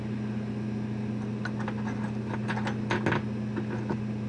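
Light clicks and rattles of small metal hardware being handled off to the side, a scatter of clicks through the middle with a louder pair just past the halfway point, over a steady low hum.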